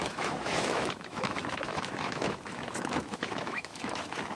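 Uncharted Supply Co Rapid Raft packraft's coated fabric hull rustling and crinkling as it is handled and collapses while being deflated, with many small crackles and rubs.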